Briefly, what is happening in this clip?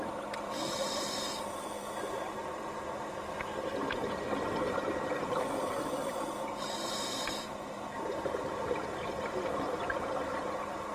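A scuba diver breathing through a regulator underwater.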